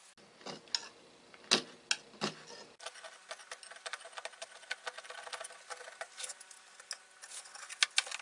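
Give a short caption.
A flat metal scraper blade scraping flaking coating off a black tool handle in many short strokes with sharp clicks.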